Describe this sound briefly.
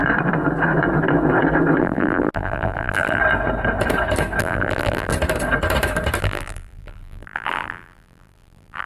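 Marbles rolling down wavy wooden marble-run tracks, clattering against the wood and each other with many rapid clicks, and dropping into a plastic toy truck's cage.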